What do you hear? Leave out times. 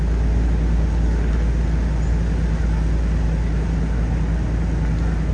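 Tour boat's engine idling with a steady low rumble and hum.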